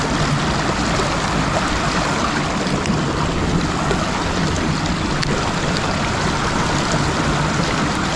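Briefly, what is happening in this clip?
Steady rushing of water pouring from a pipe outlet into a river.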